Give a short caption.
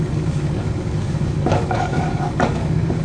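A spatula stirring and scraping thick grated-carrot halwa in a non-stick pan.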